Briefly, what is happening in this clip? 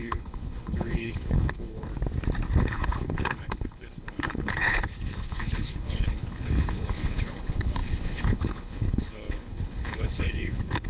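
Steady low rumble of wind and handling noise on the microphone, with scattered light knocks as the rope and pulley rig is handled.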